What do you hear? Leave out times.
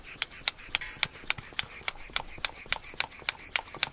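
Small hand bicycle pump inflating a freshly patched inner tube.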